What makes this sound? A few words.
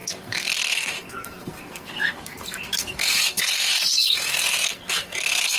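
lovebird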